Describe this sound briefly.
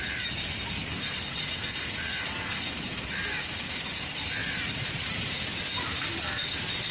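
A continuous rapid clicking, ratchet-like rattle.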